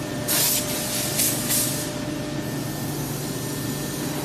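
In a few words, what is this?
CNC router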